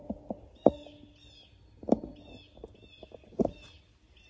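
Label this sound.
songbird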